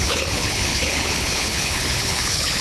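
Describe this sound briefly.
Hot oil and garlic sizzling in a wok over a steady low rumble.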